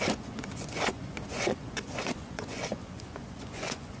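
A thin stick pulled against a knife blade that is stabbed upright into a log, shaving off wood in a quick series of short scraping strokes.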